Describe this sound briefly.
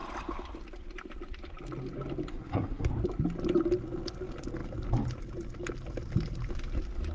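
Sea water sloshing and gurgling, heard muffled through a camera submerged while swimming, with scattered small clicks.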